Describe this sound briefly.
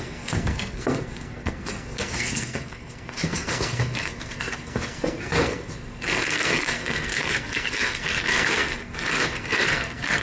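Cardboard shipping box being opened by hand.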